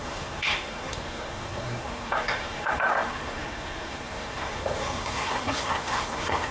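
Silicone spatula stirring peanuts, garlic cloves and sesame seeds roasting in a little oil in a nonstick kadhai: a few short scraping strokes over a faint sizzle.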